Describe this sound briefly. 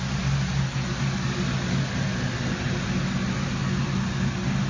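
Turbocharged 363 stroker small-block Ford V8 in a 1987 Mustang idling steadily at about a thousand rpm on the chassis dyno.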